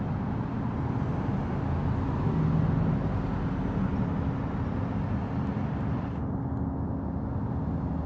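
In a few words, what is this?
fire engine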